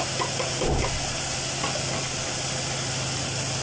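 Handling of a plastic container and spoon: a few light clicks and one louder knock about a second in, over a steady hiss.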